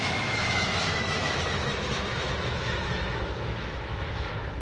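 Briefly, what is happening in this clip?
Twin-engine UPS Boeing 767 freighter at takeoff thrust, lifting off and climbing out close by: a loud, steady jet rumble with an engine whine that slides down in pitch as the jet passes.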